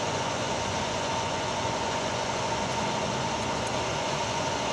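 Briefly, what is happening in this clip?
Heavy vehicle engines idling in a steady drone.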